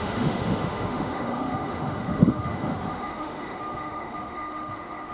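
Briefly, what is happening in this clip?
Level-crossing warning bells ringing steadily while a regional train runs past over the rails and fades away.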